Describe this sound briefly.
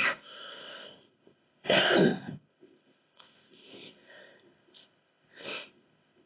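A person coughing.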